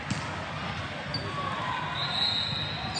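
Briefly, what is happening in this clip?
Volleyball match heard in a gymnasium: faint voices of players and spectators, a few thuds of the ball and short high squeaks of shoes on the hardwood court.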